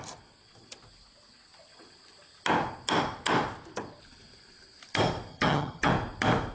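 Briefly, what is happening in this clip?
Wooden mallet striking a wood chisel as it cuts into a timber beam.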